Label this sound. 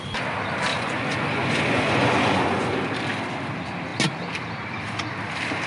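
street traffic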